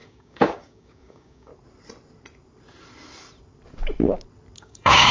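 Mouth sounds of a man with a mouthful of wasabi paste: a short wet click about half a second in, a brief rising hum a little after four seconds, then a loud, harsh breath out near the end.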